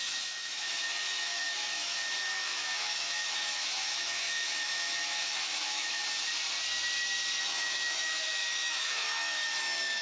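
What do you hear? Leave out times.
Log sawmills cutting through timber.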